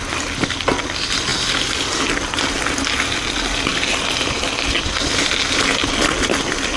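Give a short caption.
Mountain bike riding on a dirt or gravel trail: a steady crunching crackle of tyres over loose ground, with many small clicks and rattles.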